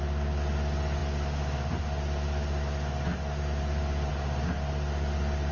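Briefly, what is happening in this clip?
Tormach PCNC 1100 CNC mill.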